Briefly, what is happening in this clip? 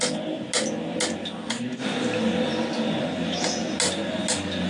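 Kitchen knife slicing soft canned button mushrooms on a wooden cutting board: a series of sharp, irregular taps as the blade hits the board, about seven in all.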